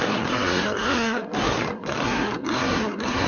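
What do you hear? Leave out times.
Ford Mustang engine revving hard during a burnout, rear tyres spinning.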